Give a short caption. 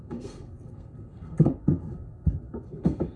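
Irregular soft knocks and clicks, scattered one or two at a time, over a steady low hum.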